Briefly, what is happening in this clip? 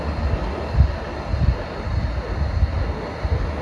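Hot air rework station blowing on a phone's circuit board, a steady rushing of air with an uneven low rumble, as it melts the solder under a newly fitted charging port.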